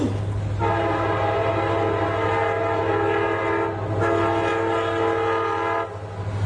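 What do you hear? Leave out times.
Diesel freight locomotive sounding its horn for a road crossing in a series of long blasts with one shorter one, over the steady low rumble of its engine. Hopper cars roll past with wheel noise on the rails.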